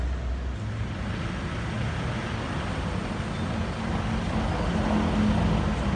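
A motor vehicle's engine running nearby, a low steady rumble whose pitch shifts about half a second in and that grows slightly louder around four to five seconds in.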